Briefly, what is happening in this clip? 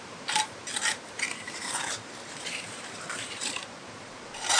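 Steel trowel scraping and spreading cement mortar on a wall, a string of irregular rasping strokes.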